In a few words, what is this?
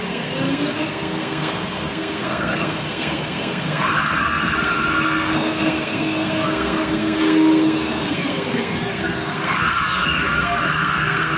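CNC router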